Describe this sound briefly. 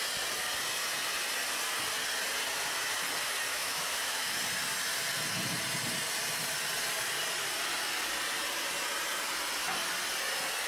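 Steady steam hiss on the footplate of a Hudswell Clarke steam locomotive.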